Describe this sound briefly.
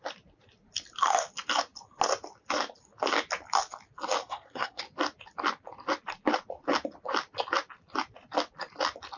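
Close-miked biting and chewing of crisp stir-fried asparagus.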